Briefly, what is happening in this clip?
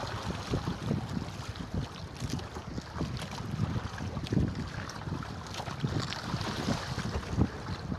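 Wind buffeting the microphone as a rough, fluctuating rumble on an open fishing boat, with scattered knocks, rubbing and clicks from hands hauling a handline and handling a freshly caught cutlassfish.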